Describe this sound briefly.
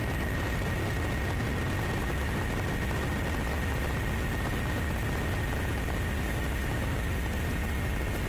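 Helicopter in steady flight: an even, loud engine-and-rotor noise with a constant high whine above it.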